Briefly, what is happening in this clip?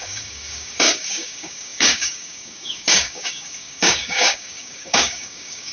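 Chopping into a banana plant's stem during harvesting.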